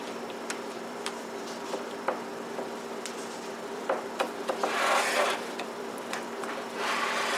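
Silicone spatula spreading thick cake batter in a glass baking dish: scattered light taps and clicks against the glass, and two longer scraping strokes, about four and a half seconds in and near the end, over a faint steady hum.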